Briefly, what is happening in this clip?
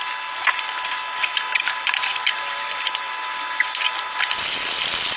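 Sandpaper rubbing inside a narrow slot in a wooden block. The scratching comes in stretches.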